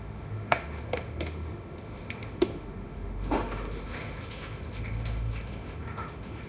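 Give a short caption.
Ceramic cups of soaked soybeans clinking and knocking against the natto maker's tray as they are lifted out and set back, a dozen or so scattered clinks, with some water trickling as the excess soaking water is drained off.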